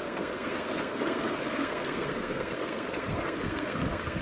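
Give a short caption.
A river flowing fast over broken, rippling shallows: a steady, even rush of water.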